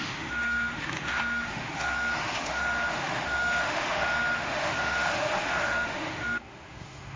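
A vehicle's backup alarm beeps a single steady tone at a regular pace, a little under two beeps a second, over steady engine noise. Both stop abruptly near the end.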